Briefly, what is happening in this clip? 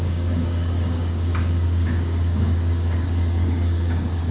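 Cessna 182 Skylane's electric flap motor running steadily as it drives the flaps up, a low even hum.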